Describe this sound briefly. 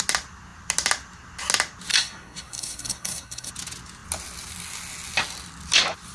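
Close-up paper and stationery handling while decorating a journal: scattered small taps, clicks and rustles.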